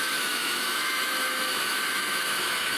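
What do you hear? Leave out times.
Greenworks cordless battery chainsaw cutting through a log.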